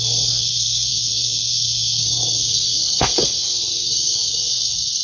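Steady high-pitched insect hiss from the woods, with one sharp clack about two and a half seconds in and a smaller one right after it.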